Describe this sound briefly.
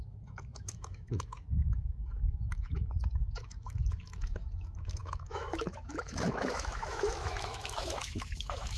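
Sea water sloshing and splashing in several surges.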